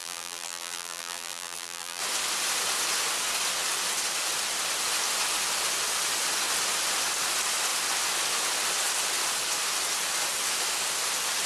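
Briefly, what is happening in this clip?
Steady rain falling on trees and leafy undergrowth: an even hiss, with a few sharper drop hits.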